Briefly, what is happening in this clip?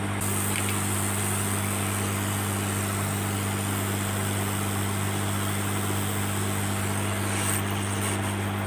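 Hot air gun blowing steadily with a low hum and airflow hiss as it heats solder to fit a small diode onto a TV panel's circuit board.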